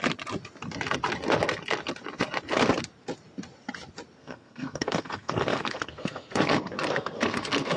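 Clear plastic bag around a plush toy crinkling and rustling in irregular bursts as it is handled and opened with scissors.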